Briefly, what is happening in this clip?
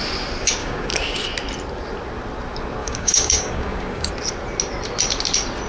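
Metal clicks and scrapes of a picking tool working in the keyway of a hardened steel wheel-clamp shutter lock held in the hands. They come as scattered ticks.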